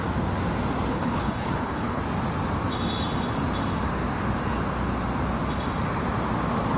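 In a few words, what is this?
traffic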